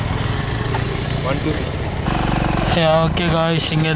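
Motorcycle engine idling with a steady low pulse, then picking up a little over two seconds in as the bike pulls away. A voice comes in near the end.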